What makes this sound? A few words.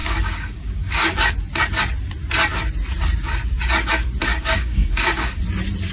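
knitting needles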